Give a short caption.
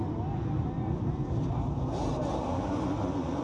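Many off-road racing motorcycle engines revving and running together, their pitch rising and falling, with people's voices mixed in.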